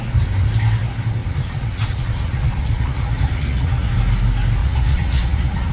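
Nail nippers snipping at the side edge of a thickened toenail: a few short, sharp clicks, one about two seconds in and a couple more around five seconds, over a steady low hum.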